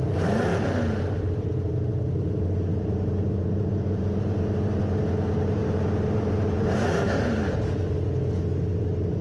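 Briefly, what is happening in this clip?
Demolition derby car's engine running steadily, heard loud from inside its gutted cabin.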